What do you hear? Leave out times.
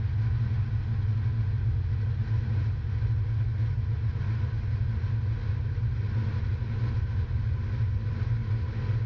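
Small fishing boat's engine running steadily at speed, a loud low hum.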